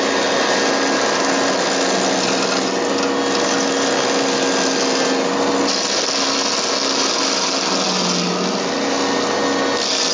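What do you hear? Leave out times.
Ventrac 4520's three-cylinder Kubota engine running steadily under load while its front stump grinder's toothed wheel chews into a tree stump, with repeated bursts of harsh grinding as wood chips and soil are thrown out.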